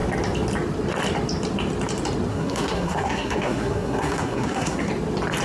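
A man gulping a drink from a bottle: faint swallows and liquid moving in the bottle, heard as scattered soft clicks.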